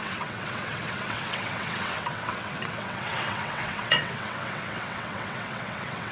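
Spinach sizzling in an aluminium pot over high heat as a wooden spatula stirs it, with small scrapes and taps against the pot. One sharper knock about three and a half seconds in.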